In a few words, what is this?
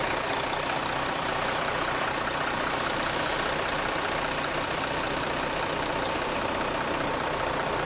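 bus engine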